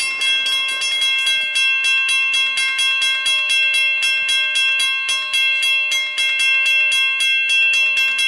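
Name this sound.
steam locomotive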